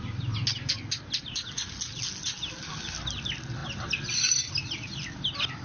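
Chicks peeping and chickens calling over a concrete floor as mixed grain is handled from a plastic bag, with a run of sharp ticks in the first couple of seconds. A louder burst of bird noise comes a little past four seconds in.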